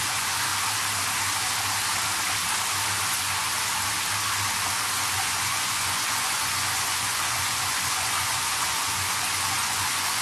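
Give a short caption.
Shower head spraying water into a whirlpool bathtub as it fills, the stream splashing on the tub wall and into the pooled water: a steady, even hiss of falling water.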